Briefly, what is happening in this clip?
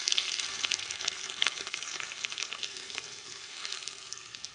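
Chopped onions hitting hot oil in a steel pot.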